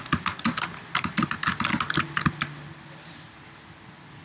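Typing a short phrase on a computer keyboard: a quick run of keystrokes with a brief pause about a second in, stopping about three seconds in.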